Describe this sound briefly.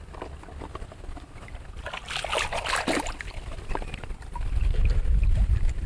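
Shallow river water sloshing and trickling as hands search through it.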